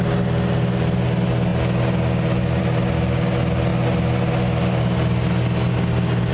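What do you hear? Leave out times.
Cessna 310's twin six-cylinder piston engines and propellers running at a steady drone.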